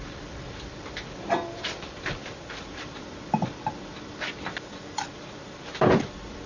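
Scattered light clicks and taps of kitchen handling around a frying pan on a gas stove, with one much louder knock a little after five and a half seconds in.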